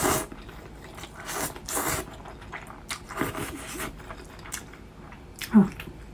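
A mouthful of spicy instant noodles slurped loudly at the start, followed by chewing with several shorter bursts of slurping and chewing noise.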